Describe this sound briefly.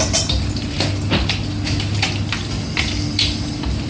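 Chicken thigh pieces being mixed by hand into a thick yogurt marinade in a stainless steel bowl: faint wet squishing with scattered soft clicks and taps.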